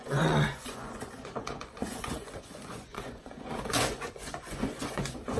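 Heavily taped cardboard shipping box being pulled and torn open by hand: a sharp rip right at the start and another about three and a half seconds in, with rustling and scraping of cardboard in between.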